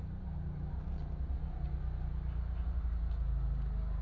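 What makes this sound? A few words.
engine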